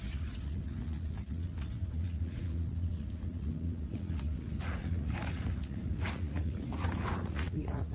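Insects trilling steadily at a high pitch under the rustle of leaves and branches and footsteps, as someone pushes out through dense shrubbery. There is one sharp snap about a second in.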